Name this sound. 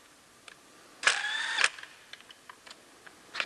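power driver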